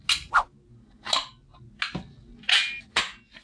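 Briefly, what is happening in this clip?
Steel-frame caulking gun clacking as a silicone caulk tube is loaded into it and the trigger is worked: a dozen or so sharp clicks and knocks.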